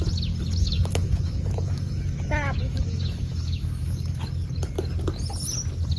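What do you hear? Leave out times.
Outdoor ambience of small birds chirping in quick, repeated short notes over a steady low rumble.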